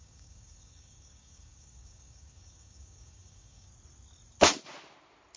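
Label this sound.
pistol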